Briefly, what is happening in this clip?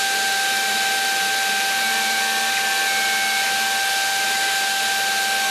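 Rostock Max delta 3D printer running a print: a steady hiss with a constant high whine, and short tones that come and go as the print head moves.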